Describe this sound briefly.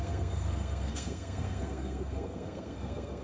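CN diesel freight locomotives, four EMD SD40-2-type units, rumbling past with a steady low engine drone.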